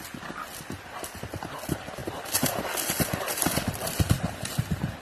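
Hoofbeats of a ridden young mare on grass, dull thuds that grow louder as she comes close and passes by, then stop suddenly near the end.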